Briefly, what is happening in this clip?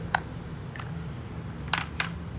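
A plastic toy truck being handled: a few short, sharp plastic clicks and taps over a steady low hum.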